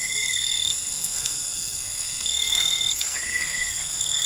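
Night-time tropical forest insect chorus: a steady high-pitched trilling, with several held whistle-like notes coming and going.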